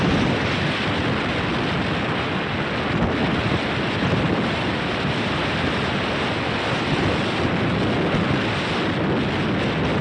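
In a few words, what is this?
wind noise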